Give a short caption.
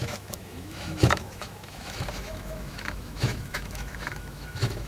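Fingers pressing and rubbing a small metal spoon lure into a carved recess in a wooden block: soft scraping and rubbing of skin, metal and wood, with scattered light clicks and taps.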